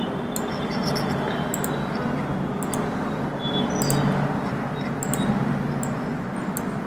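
Light, sharp computer clicks, about a dozen, spaced irregularly over a steady low room hum, as files are selected and dragged on screen. A short rising squeak comes near the end.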